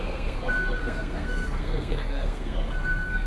Away from the main road into the MRT station
Da’an District, Taipei City, Taiwan, 18 June 2015